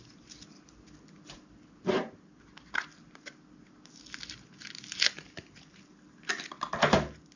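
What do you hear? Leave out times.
Hands squeezing, stretching and pulling apart slime.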